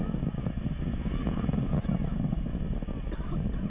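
The two AJ26 first-stage engines of an Antares rocket, heard from the ground as a steady, crackling low rumble while the rocket climbs.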